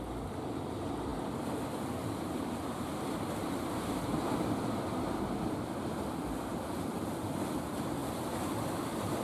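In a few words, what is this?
ocean waves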